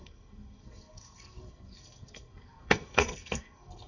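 Three sharp clicks in quick succession about three seconds in, over a low rumble.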